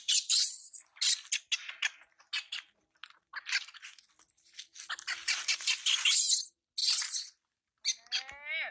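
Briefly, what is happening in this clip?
Dry leaf litter rustling and crunching in irregular bursts as it is stepped on and disturbed.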